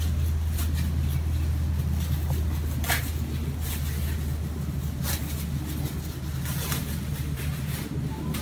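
A steady low hum, with a few faint scattered clicks and rustles over it; one is a little louder about three seconds in.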